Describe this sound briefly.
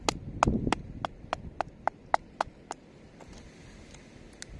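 Batoning with a Morakniv Garberg.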